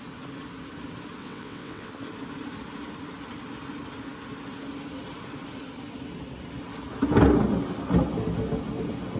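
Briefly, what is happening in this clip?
Steady hiss of rain.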